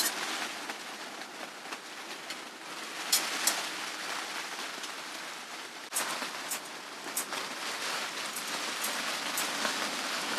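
Steady rain pattering on the tent shelter, with a few light clicks of tongs against metal cookware.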